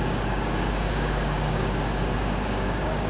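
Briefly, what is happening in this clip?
Steam hissing steadily from LMS Stanier Black 5 No.44932, a two-cylinder 4-6-0 steam locomotive, wreathed in its own steam.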